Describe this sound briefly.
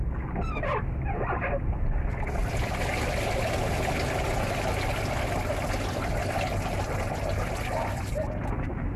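Dry banana leaves rustling and crackling as they are handled.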